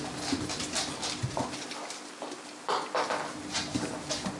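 Kerry blue terrier puppies scrabbling about in a whelping box, their claws making irregular clicks and scratches on the ribbed rubber mat. A sharper knock comes about two and a half seconds in.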